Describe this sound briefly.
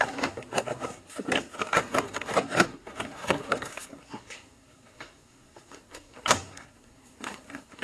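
Plastic dash trim panel of a Honda Gold Wing being pressed and worked back into place by hand: an irregular run of clicks, knocks and rattles.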